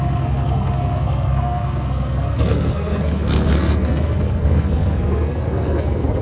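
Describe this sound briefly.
Heavy tracked armoured vehicles, tanks and a BMP-2, running their engines as they drive across a pontoon bridge. The sound is a steady, loud low-pitched drive noise that changes abruptly several times where different clips are spliced together.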